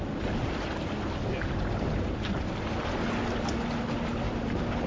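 Wind buffeting the microphone over water moving around a small boat, with a faint steady hum coming in a little past halfway.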